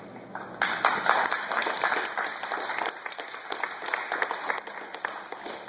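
A small audience clapping by hand. It starts about half a second in and tapers off near the end.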